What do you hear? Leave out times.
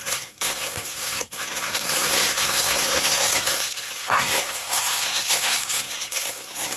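Pink mailer package being torn open and its plastic and wrapping crinkled and rustled by hand.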